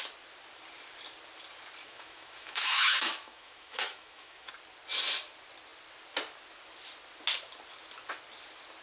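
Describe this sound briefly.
Mouth noises from chewing a mouthful of marshmallows: scattered wet clicks and smacks.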